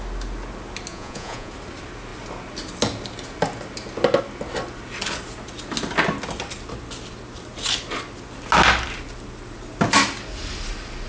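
Scattered small clicks, taps and rustles of hands handling a phone circuit board and small tools on a cardboard box, with two louder knocks about eight and a half and nine and a half seconds in.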